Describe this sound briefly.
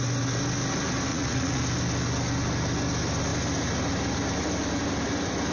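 Freight train passing a grade crossing.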